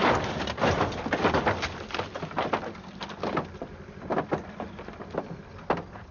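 Stunt car rolling over after being tipped by a compressed-air cannon: a loud crash at the start, then a string of metallic bangs and clatters that thin out and get quieter as the car comes to rest.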